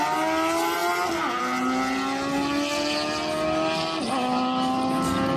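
Two drag-racing sport bikes, one a Suzuki GSX-R, accelerating hard down the strip. The engine note climbs, drops sharply at an upshift about one and a half seconds in and at another near four and a half seconds in, then climbs again.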